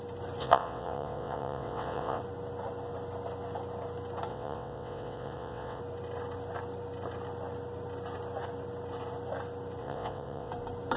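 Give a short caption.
A black plastic spoon stirring butter sauce in a stainless steel pot, with scattered clicks and knocks of the spoon against the pot.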